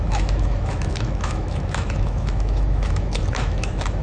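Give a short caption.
Close-up eating sounds: chewing with many short, wet mouth clicks, and now and then a sharper click as food is picked from a metal bowl.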